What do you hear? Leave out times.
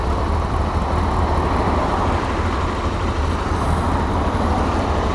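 Motorcycle running with a steady engine and road rumble.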